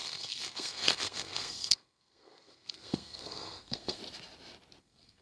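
Plastic packaging crinkling and rustling as it is pulled away from a DVD box set. It ends in a sharp click about two seconds in, followed by quieter rustling and light knocks as the case is handled.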